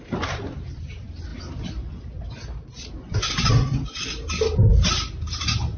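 Kitchen dishes and utensils clinking and knocking as ingredients for a chutney are handled and added. Quiet at first, then a run of clatters in the second half, the loudest about five seconds in.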